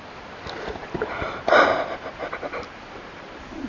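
A person's short breathy laughter as a red howler monkey climbs onto her back, with the loudest breath a little before two seconds in.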